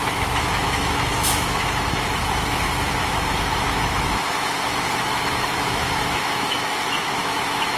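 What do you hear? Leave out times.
Heavy diesel engine of a dump truck running steadily under load as its hydraulic hoist tips the bed, with the bulldozer's diesel running alongside.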